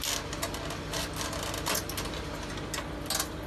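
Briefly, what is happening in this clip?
Irregular sharp clicks and taps of a thin tool prying and snapping at the plastic inner frame of a microwave oven door.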